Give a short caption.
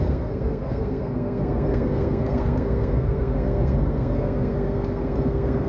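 Solaris Trollino 12 IV trolleybus riding, heard from inside the cabin: steady low road rumble under a steady whine, with scattered clicks and rattles.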